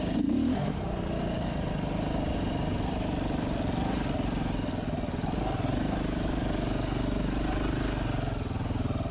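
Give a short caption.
A motor vehicle's engine running steadily under way, with heavy low rumble and wind noise on the riding camera's microphone.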